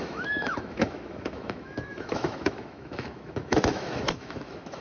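Aerial fireworks going off: a run of sharp bangs and pops at uneven intervals, the loudest about a second in and around four seconds in. A short whistle rises and falls about half a second in.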